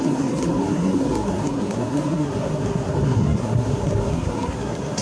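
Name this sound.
camera handling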